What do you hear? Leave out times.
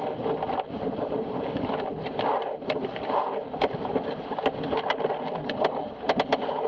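Water rushing and splashing along the hull of a Fireball racing dinghy sailing fast through chop, with frequent sharp slaps and knocks as the hull hits the waves.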